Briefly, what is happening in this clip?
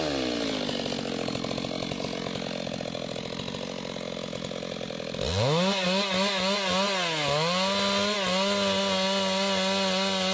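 Stihl MS 382 two-stroke chainsaw running at full throttle while ripping a log lengthwise, its engine note wavering up and down as the chain bites into the wood and frees again.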